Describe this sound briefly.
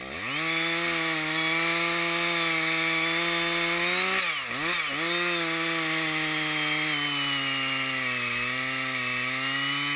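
Petrol chainsaw cutting through a pine trunk at high revs, its pitch sagging as the chain bites into the wood.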